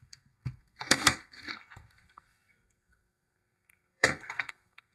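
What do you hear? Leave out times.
Small plastic pin header clicking and rattling as it is handled and plugged into a solderless breadboard.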